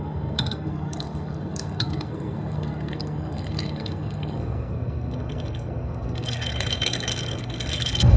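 Ice cubes clinking lightly against a drinking glass as tea is poured in, a few faint clicks, then a short rattle of ice as the glass is picked up.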